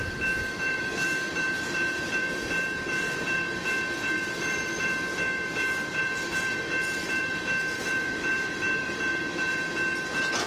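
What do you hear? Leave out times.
Coal hopper cars of a long freight train rolling past, wheels rumbling and clattering on the rails, with a steady high-pitched whine over the rumble.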